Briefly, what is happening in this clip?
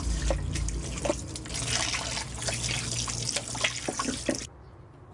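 Tap water running hard onto raw lamb meat in a bowl as it is rinsed.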